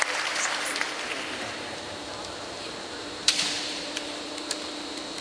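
Hushed sports-hall ambience with a steady low hum. Applause fades out in the first second, then come scattered light clicks and one sharper clack about three and a half seconds in.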